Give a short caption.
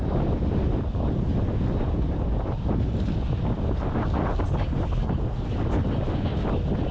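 Wind buffeting the action camera's microphone on a moving bicycle: a steady low rumble.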